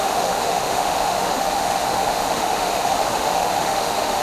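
Steady rain falling, a continuous even hiss of drops.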